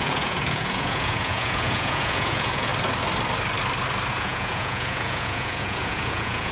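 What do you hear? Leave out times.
Isuzu Elf engine of a mini tourist bus running steadily at low revs as the bus is driven up onto a carrier.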